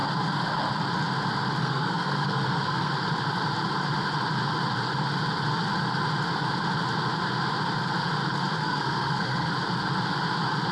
Recording of water flowing from a pipe using Korg CM300 contact mic and H6 recorder.